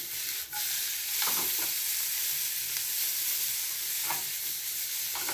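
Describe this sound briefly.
Food sizzling in olive oil in a frying pan as it is stir-fried, with scattered knocks and scrapes of the utensil against the pan.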